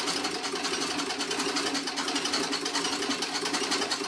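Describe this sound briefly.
Antique Singer 27 treadle sewing machine stitching a seam at steady speed: a fast, even clatter of the needle bar and mechanism.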